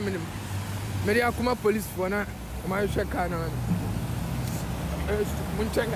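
A man speaking in short phrases over the steady low rumble of city street traffic.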